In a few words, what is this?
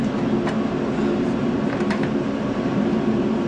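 machine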